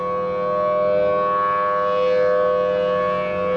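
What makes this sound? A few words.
warning siren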